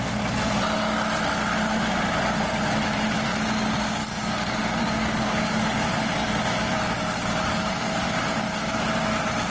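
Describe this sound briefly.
Sakpattana KM AMT corn combine harvester running steadily while harvesting corn: a continuous engine and threshing drone with a thin high whine.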